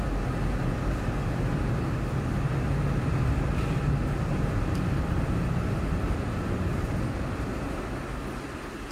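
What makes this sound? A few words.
airport engine noise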